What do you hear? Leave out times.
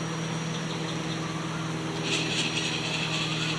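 Gmade R1 radio-controlled rock crawler's electric motor and geared drivetrain whining steadily as it crawls up a steep ramp.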